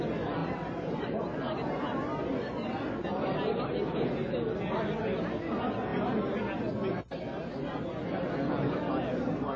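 Crowd chatter: many people talking at once, with no single voice standing out. The sound briefly drops out about seven seconds in.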